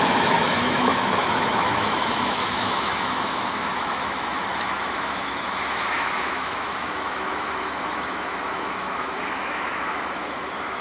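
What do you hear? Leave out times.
Train running through the station.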